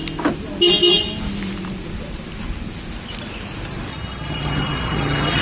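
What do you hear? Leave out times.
Car horn giving two quick double toots, with a sharp click between the pairs.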